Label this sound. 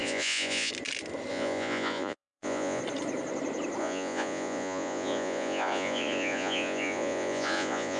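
water splashing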